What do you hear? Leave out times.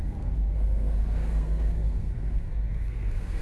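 Car interior driving noise: a steady low rumble of engine and tyres on the road.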